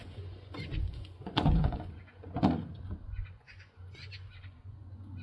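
Small birds chirping, with two sharp knocks about a second apart early on.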